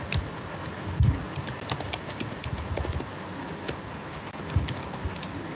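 Computer keyboard keys being typed: a quick run of keystrokes about one and a half to three seconds in, with a few scattered keystrokes after. One dull thump about a second in is the loudest sound.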